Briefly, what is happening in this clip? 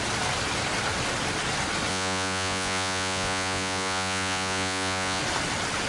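Steady rain pitter-pattering on a window pane.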